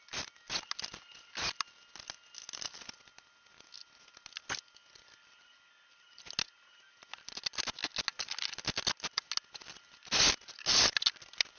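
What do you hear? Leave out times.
Workshop handling noises: an irregular run of clicks, rattles and scrapes as plastic controller boxes, screws and electrical cords are handled and fitted to a board.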